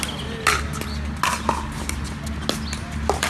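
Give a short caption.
Pickleball paddles hitting a plastic pickleball back and forth in a rally.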